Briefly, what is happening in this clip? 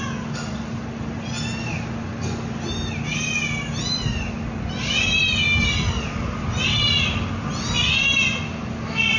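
Kitten meowing over and over.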